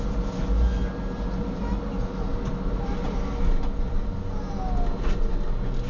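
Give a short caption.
Škoda 27Tr electric trolleybus driving, heard from on board: a steady low rumble with a thin steady hum and frequent short knocks and rattles.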